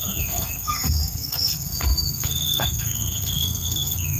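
Steady high-pitched drone of forest insects, with short high chirps over it and a few light clicks.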